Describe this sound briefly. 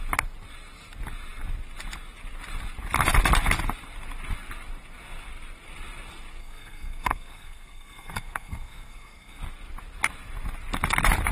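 Mountain bike rolling over rocky desert singletrack: tyres crunching on gravel under sharp clicks and knocks from the bike jolting over rocks.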